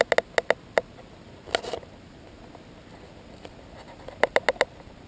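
Short runs of sharp clicks or taps: about six in quick succession in the first second, one more near two seconds, then five close together near the end.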